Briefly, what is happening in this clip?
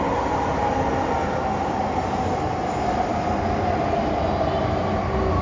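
MTR M-Train electric multiple unit heard from inside the car running through the tunnel: a steady rumble of wheels on rail with a motor whine.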